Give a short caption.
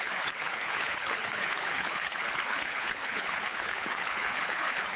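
Crowd applauding, a dense, steady clapping that holds at the same level throughout.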